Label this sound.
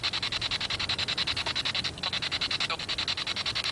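recorder hiss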